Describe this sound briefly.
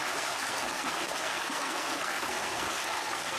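Stream water running steadily.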